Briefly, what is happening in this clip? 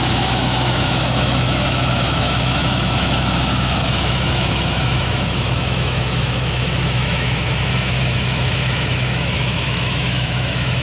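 Shaktiman cotton picker running while it harvests cotton: a loud, dense mechanical noise from its engine and picking units.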